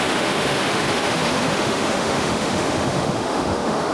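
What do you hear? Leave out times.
Ocean surf breaking and washing onto a sandy beach.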